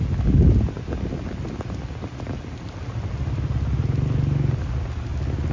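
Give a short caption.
Steady rain falling on a brick path, grass and broad tropical leaves.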